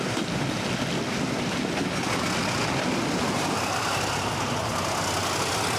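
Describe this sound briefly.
Class 37 diesel locomotive's English Electric V12 turbocharged engine working hard under power, heard from the train just behind it with wind and wheel noise.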